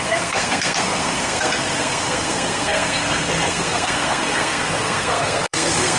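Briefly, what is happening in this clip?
Busy outdoor food-market ambience: a mix of background voices from shoppers and vendors, occasional clinks and clatter, and a steady low hum underneath.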